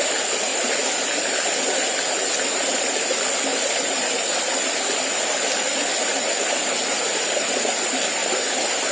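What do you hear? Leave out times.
Small rocky forest stream trickling over stones into a pool: a steady, even rush of water. A thin, steady high whine sits above it.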